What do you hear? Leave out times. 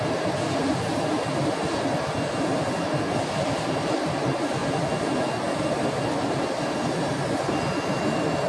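AccTek AKM2130 automatic-feeding ATC CNC router running, a steady rushing machine noise.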